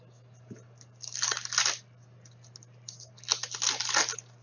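Foil trading-card pack wrapper crinkling as it is torn open by hand, in two bursts of crackling about a second long each.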